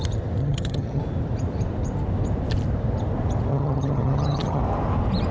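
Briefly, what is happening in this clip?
Steady low rumble with scattered light clicks and taps from hands working a hook free of a largemouth bass.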